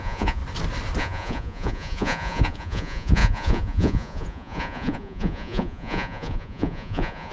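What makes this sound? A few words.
footsteps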